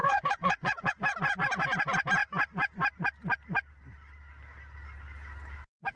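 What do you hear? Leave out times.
A flock of cackling geese calling.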